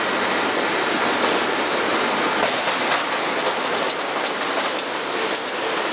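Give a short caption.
Steady rushing noise of a hot-forging line running: billet furnace and conveyor machinery, with a few short, sharp metal knocks scattered through.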